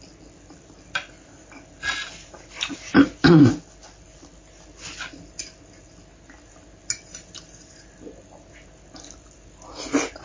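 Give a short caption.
Soft chewing and small wet mouth smacks of a person eating millet porridge with sausage.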